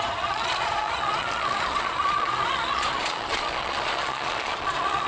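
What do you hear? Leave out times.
Small electric motor and gearbox of a scale RC off-road truck whining steadily, its pitch wavering up and down as the throttle changes.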